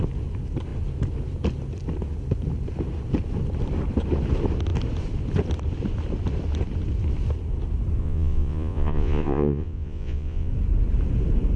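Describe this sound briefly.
Wind buffeting the microphone as a paraglider launches and flies: a steady low rush with scattered rustles and clicks.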